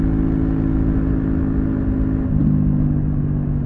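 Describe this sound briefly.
Honda Africa Twin's 998 cc parallel-twin engine running under way.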